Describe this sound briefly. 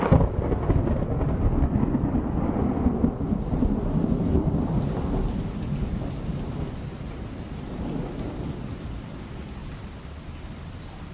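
Thunder.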